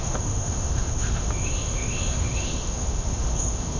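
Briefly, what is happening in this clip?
Summer insect chorus, a steady high-pitched buzz, over a low rumble of wind on the microphone.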